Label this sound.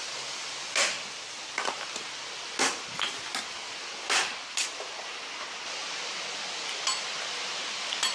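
hatchet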